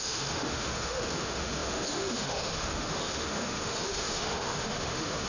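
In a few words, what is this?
ambience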